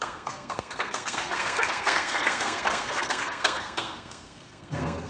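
Audience clapping in a large hall, dying away about four seconds in.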